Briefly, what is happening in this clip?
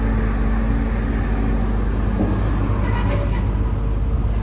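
Construction site ambience: a steady low drone of machinery and traffic, with a faint held engine-like tone that comes and goes.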